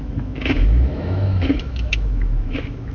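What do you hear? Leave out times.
Steady low rumble of a car cabin, with a few sharp clicks and crinkles from handling the camera and the wrapper of a protein bar being eaten.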